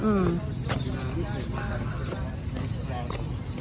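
A voice near the start, its pitch falling, then fainter voices and scattered footsteps on concrete over a steady outdoor hum.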